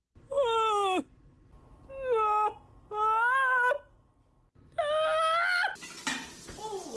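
A cat meowing loudly four times, long drawn-out calls that slide down and up in pitch. Near the end there is a sudden steady hiss with a person's voice over it.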